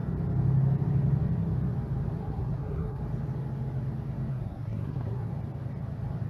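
Mercedes-Benz Citaro G articulated bus's OM457hLA inline-six diesel engine running with a steady low drone. It swells louder for about a second, roughly a second in, then settles back.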